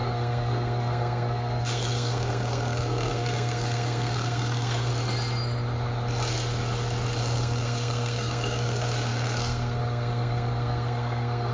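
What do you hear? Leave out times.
Large wood planer running with a steady motor hum.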